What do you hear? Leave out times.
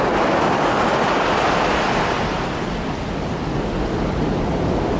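Ocean surf breaking on a sand beach.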